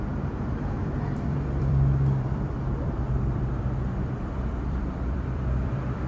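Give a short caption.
Diesel-electric locomotive hauling a container freight train as it approaches.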